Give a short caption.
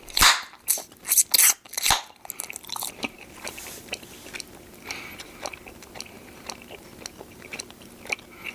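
Bubble gum chewed close to the microphone with small wet smacks, broken by loud, sharp gum pops.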